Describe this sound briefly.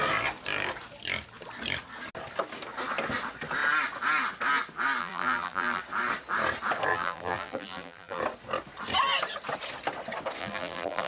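A pen of pigs grunting and squealing over and over as they crowd and push at the feeding trough, with short high cries among lower grunts.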